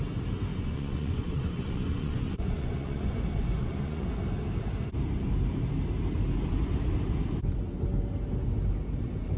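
Steady low rumble of road and engine noise inside a moving car, heard as several short clips joined with abrupt changes about 3, 5½ and 7.5 seconds in.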